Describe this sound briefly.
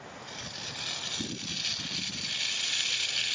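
Marina pump-out station suction drawing sewage and air from a boat's holding tank through the hose at the deck waste fitting.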